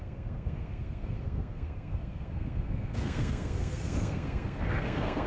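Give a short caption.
Wind buffeting an action camera's microphone in tandem paraglider flight.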